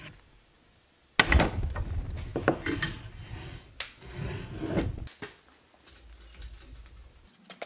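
Metal tube frame of a storage compartment door set down on a plywood workbench: a sudden clank about a second in, then irregular metal clattering and scraping against the wood for a few seconds.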